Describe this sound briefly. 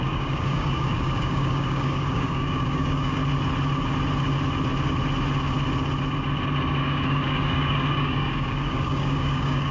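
Big-block V8 of a Super DIRTcar dirt modified running steadily at low pace-lap speed, heard from inside the cockpit.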